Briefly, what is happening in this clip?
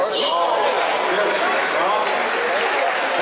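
Live basketball play in a large gym: the ball bouncing on the hardwood court amid indistinct shouts from players and spectators, all echoing in the hall.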